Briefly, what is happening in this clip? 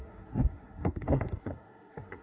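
Phone microphone handling noise: a run of irregular knocks and rubs from the recording phone being moved in the hand, over a steady hiss.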